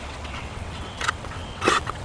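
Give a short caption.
Spruce-root cord pulled through the stitching holes of a birch bark container: a few short crackles and scrapes of bark and root.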